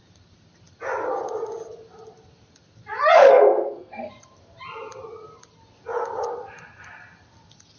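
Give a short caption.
Dogs barking in an animal shelter kennel block.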